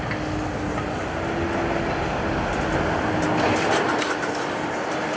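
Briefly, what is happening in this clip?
Gondola cars of a slow-moving freight work train rolling past, wheels clicking over rail joints, over a steady engine drone whose pitch wavers slightly.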